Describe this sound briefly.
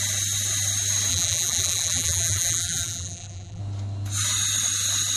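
Handheld laser cleaning gun ablating rust from a steel plate: a steady high-pitched whine over a hiss, with a low hum underneath.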